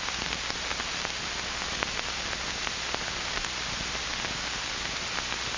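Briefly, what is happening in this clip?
Steady hiss with a low hum and scattered faint clicks and crackles: the background noise of an old optical film soundtrack.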